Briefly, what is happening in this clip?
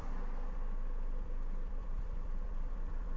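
Steady low road and engine rumble of a car driving, heard from inside the cabin.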